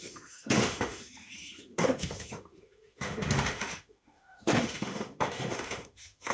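Steel shovels scraping into gritty volcanic sand and stones, with stones clattering against a steel wheelbarrow, in about six separate strokes roughly a second apart.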